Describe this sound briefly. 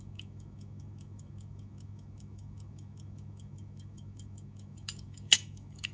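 Antique silver full-hunter pocket watch ticking faintly and steadily.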